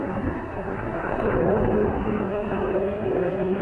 Heslerton, UK - Avro Vulcan
One of the last flights of the Avro Vulcan ... flew over head ... heading up the North East coast ... parabolic reflector ...